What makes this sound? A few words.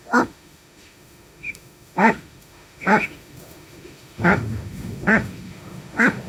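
duck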